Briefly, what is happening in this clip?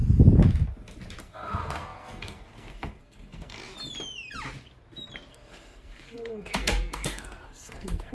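Water running from a tap into a sink for hand washing.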